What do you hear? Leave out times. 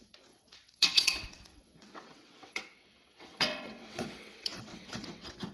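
Quick runs of sharp, evenly spaced clicking, like a ratchet wrench being worked, with a few knocks and scrapes of tools being handled at a lawnmower's spark plug.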